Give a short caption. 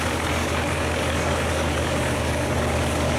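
Drum wood chipper with a 350 hp IVECO C87 diesel engine running steadily under load while chipping brush and branches.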